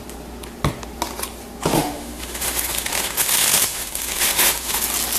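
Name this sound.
plastic bag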